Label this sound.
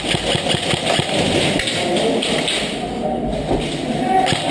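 game gun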